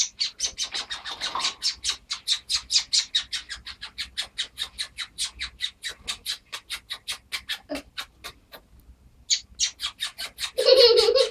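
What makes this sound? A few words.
canary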